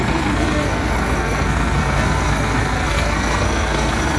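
Diesel engine of an Iveco Astra heavy truck idling, a steady low rumble.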